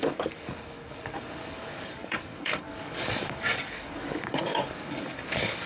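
Small objects being picked up and set down on a wooden desk: a series of sharp clicks and knocks, the loudest a little before the middle, with a couple of brief rustles between.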